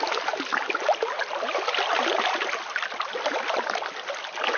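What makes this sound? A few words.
water waves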